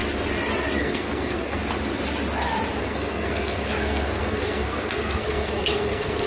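Masala-coated fish fillets sizzling in hot oil in a shallow pan: a steady frying hiss with scattered small crackles and pops.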